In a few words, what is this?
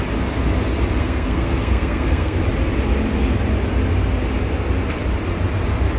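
background noise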